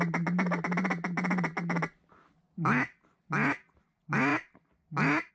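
Hand-blown duck call calling to ducks: a fast run of chattering notes for about two seconds, then four single drawn-out quacks about 0.8 s apart.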